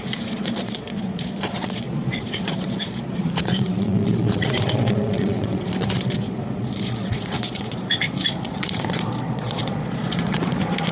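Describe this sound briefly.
Paper pages of a booklet being turned and handled, with irregular rustles and crinkles throughout, over a faint low hum.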